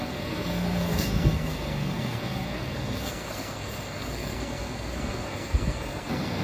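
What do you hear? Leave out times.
Air spray gun hissing as it sprays paint onto a motorcycle fairing.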